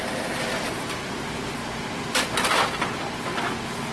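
Plastic paper tray of a Brother MFC-J6925DW inkjet printer being slid out of its drawer: a short scraping rattle with a couple of knocks about two and a half seconds in, over a steady low hum.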